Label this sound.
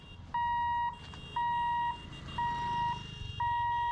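crossing buzzer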